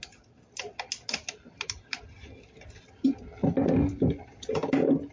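Hands handling cylindrical battery cells and wires on a wooden board: a run of light, scattered clicks and taps, then a denser clatter of knocks from about three seconds in.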